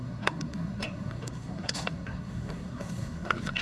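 A plastic sauce pouch being torn open and crinkled in the hands, with scattered sharp crinkles and clicks, then the seasoning sauce squeezed out of it and dribbling into a pan near the end.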